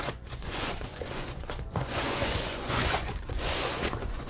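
Hands working at a taped cardboard shipping box: crinkling, scraping and tearing of packing tape and cardboard as a box cutter is used on it, with a few sharp clicks.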